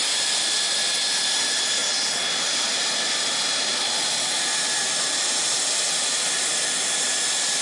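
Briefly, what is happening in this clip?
Mitsubishi F-2's single General Electric F110 turbofan running on the ground during an engine run-up: a loud, steady jet noise with high whining tones, holding even throughout.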